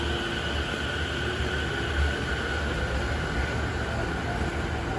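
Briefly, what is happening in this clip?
Sotetsu 10000-series electric commuter train pulling out of the platform, a steady rumble that grows heavier as the cars pass.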